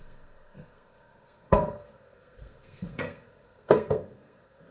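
Kitchen clatter: a sharp knock at the start, then several clanks of metal kitchenware with a short ring, the loudest about two and four seconds in.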